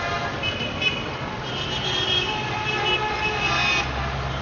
Floor, Media House, Park St, Park Street area, Kolkata, West Bengal, Inde - Calcutta - Park-Street
Calcutta - Park-Street
Park Street a une petite particularité. Elle est en sens unique mais celui-ci change au cours de la journée.
Ambiance de rue.
West Bengal, India